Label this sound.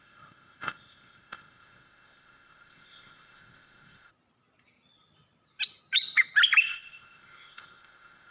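bulbul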